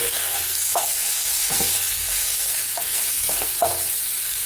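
Chicken pieces sizzling in a little mustard oil in a frying pan, with a steady hiss, while a wooden spatula stirs them, scraping and knocking against the pan several times, about once a second.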